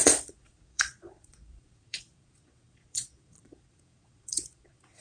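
Sparse, short wet mouth clicks and lip smacks, roughly one a second, from someone whose mouth is burning from spicy sauce. A sharp breathy exhale comes in at the very end.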